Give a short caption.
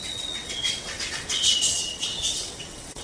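Chestnut-backed thrush singing.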